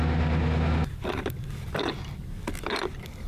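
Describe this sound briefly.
A truck engine idling with a steady hum, with a few sharp clicks over it.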